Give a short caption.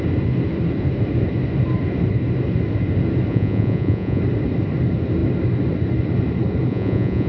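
Cabin noise of a twin-engined jet airliner in flight: the steady roar of the turbofan engines and airflow, with a faint steady high whine.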